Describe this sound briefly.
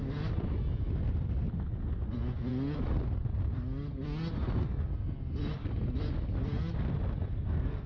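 Yamaha YZ125 two-stroke single-cylinder dirt bike engine running under way, heard from on the bike, with a low wind rumble on the microphone.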